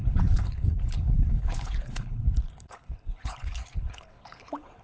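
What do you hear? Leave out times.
Kayak paddle strokes splashing and dripping in lake water.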